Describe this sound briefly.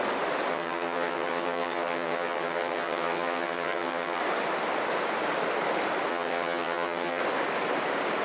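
Fast, shallow river water rushing and splashing over boulders in a riffle: a steady, even rush of white water.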